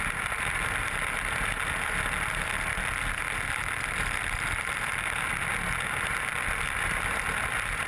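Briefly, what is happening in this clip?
Small open-wheel dirt-track sprint car's engine running steadily at race speed, heard from the driver's helmet camera.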